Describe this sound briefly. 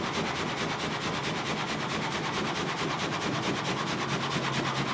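Vertical log frame sawmill (gang saw) sawing through a log: the reciprocating saw frame runs with a rapid, even rhythm of strokes over a steady machine clatter.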